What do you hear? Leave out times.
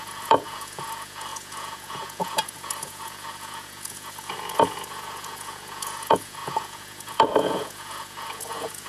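Underwater recording: a faint, steady crackle with five sharp knocks scattered through it.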